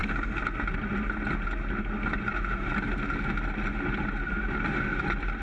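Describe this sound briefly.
Dirt-track race car engine running hard, heard from inside the cockpit, with its pitch swinging up and down a little as the driver works the throttle.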